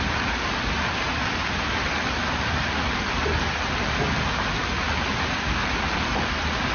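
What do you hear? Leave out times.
Steady rain falling on a garden's plants and wet, puddled ground: an even patter that does not let up.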